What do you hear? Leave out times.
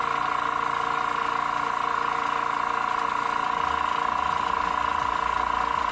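Gaahleri GT-918 airbrush compressor motor running with a steady whining hum, having switched itself on to refill its air tank.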